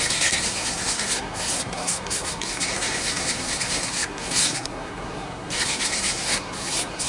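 Wooden craft stick stirring thick metallic acrylic paint and Floetrol in a paper cup: a faint, steady scraping and rubbing of irregular strokes, which lets up briefly about four and a half seconds in.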